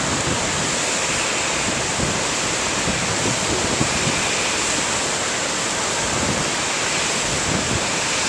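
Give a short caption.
Steady rush of whitewater pouring over a low rock ledge.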